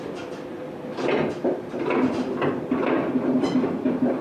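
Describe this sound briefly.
Inside a Chiba Urban Monorail 1000-series car.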